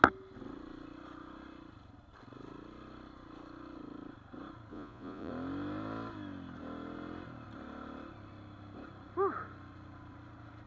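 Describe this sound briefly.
Dirt bike engine running under way, its pitch climbing and falling again and again as the throttle opens and closes through the gears.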